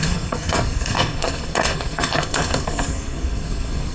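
Small screwdriver tightening a terminal screw on a modular switch in a plastic extension box: a string of irregular small clicks and taps.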